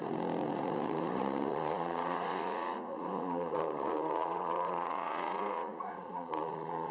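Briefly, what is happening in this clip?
Car engine being revved hard, its pitch climbing and falling again and again.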